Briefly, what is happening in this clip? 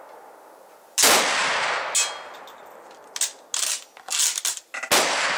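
Mosin-Nagant M91/30 bolt-action rifle firing 7.62x54R surplus rounds.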